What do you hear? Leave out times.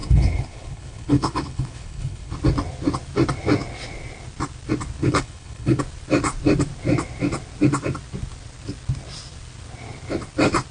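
Metal dip-pen nib scratching across paper in quick, short strokes as letters are written.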